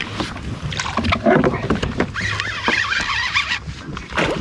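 A fight with a big snakehead from a kayak: irregular knocks and rattles of gear on the kayak hull and water sloshing, with a wavering high squeal in the middle that fits the baitcasting reel's drag slipping as the fish takes line.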